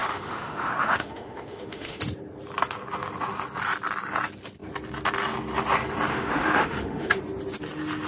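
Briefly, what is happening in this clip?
Masking tape being peeled off a painted canvas strip by strip. The ripping is faint and comes in short, uneven stretches.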